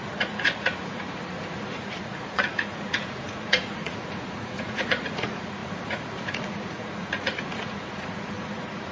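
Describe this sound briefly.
Scattered light taps and clicks as a hand tool and a sheet of cardboard are handled at an air compressor's oil drain bolt.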